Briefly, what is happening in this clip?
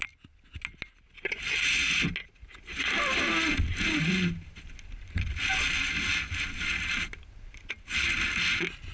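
Four bursts of rustling, wind-like noise on a body-worn action camera's microphone, with scattered sharp knocks and clicks between them.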